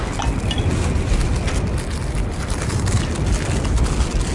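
Steady outdoor ambience with a low rumble, typical of wind around a Ferris wheel gondola, and a faint short high tone about half a second in.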